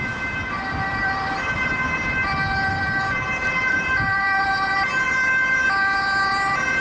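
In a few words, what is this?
ambulance siren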